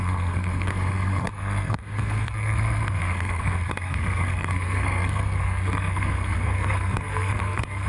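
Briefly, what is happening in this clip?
Honda Rincon 680 ATV's single-cylinder engine running hard, its pitch stepping up and down with the throttle, with wind rush on the microphone. Scattered sharp knocks from gravel and bumps on the trail.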